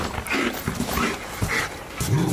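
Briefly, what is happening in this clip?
Rottweiler panting and growling in short bursts while shaking a tyre in play.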